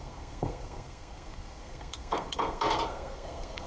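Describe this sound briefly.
Sharp clicks of a long-nosed lighter and the stove knob as a small propane camp stove is lit.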